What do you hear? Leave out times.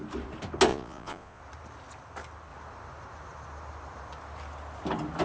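Metal compartment doors on a truck service body being unlatched, opened and shut: clicks of the paddle latches and knocks of the doors. There are several sharp knocks spread through the clip.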